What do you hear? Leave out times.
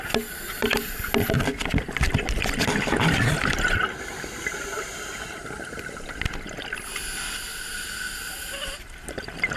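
Scuba divers breathing underwater through their regulators.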